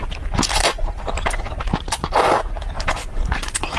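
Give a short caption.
A person slurping and chewing noodles from a spicy broth close to a clip-on microphone: a string of wet slurps and mouth noises.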